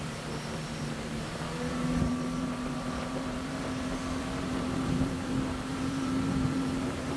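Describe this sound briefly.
Yamaha 250 four-stroke outboard running hard, about 5350 rpm with the boat at roughly 44 mph.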